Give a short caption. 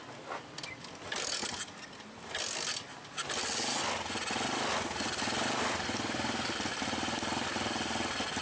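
Rusi Gala 125 scooter's 125 cc engine running, mixed with intermittent knocks and rustles of handling.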